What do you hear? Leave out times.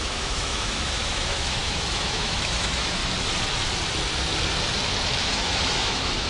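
Cars driving past on a wet street, tyres hissing on the wet road.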